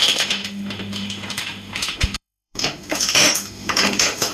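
Cutlery clinking: a metal spoon and a plastic spoon handled and set down on the kitchen worktop, a scatter of light clicks that breaks off for a moment about halfway through.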